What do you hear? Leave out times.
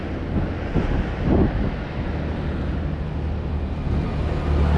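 Motor vehicles passing on a road, one after another several times, each swelling and fading with engine hum and tyre hiss over a steady road rumble.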